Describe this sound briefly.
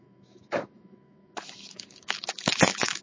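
Foil trading-card pack wrappers crinkling and rustling in the hands, with sharp clicks and scrapes as a cardboard card box is opened and the packs are pulled out, in three bursts.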